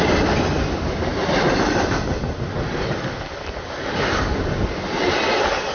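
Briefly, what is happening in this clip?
Double-stacked CSX intermodal container train passing: a steady low rumble of wheels on the rails.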